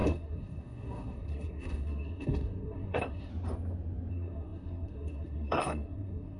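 Sharp metallic clinks and knocks, three louder ones a few seconds apart with a brief ring, and a few fainter ticks, over a steady low hum.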